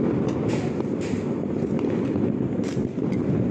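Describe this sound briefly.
Many firecrackers bursting at once in a dense, continuous crackle.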